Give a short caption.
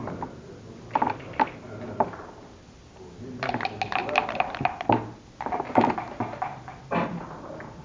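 Backgammon being played: dice rattled and thrown, and checkers clicked down on the board.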